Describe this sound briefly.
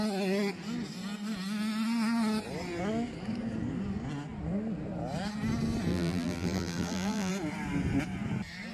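Several 85 cc two-stroke motocross bikes racing. Their engines rev hard, the pitch rising and falling over and over as the throttles open and close, over a steadier engine drone.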